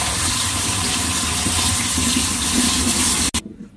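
Kitchen tap running onto mushrooms in a plastic colander, the water splashing into a stainless steel sink; the sound cuts off abruptly about three and a half seconds in.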